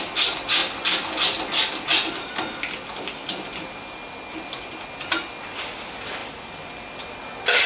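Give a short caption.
A ratchet backing out the small 8 mm screw that holds the ABS sensor wire.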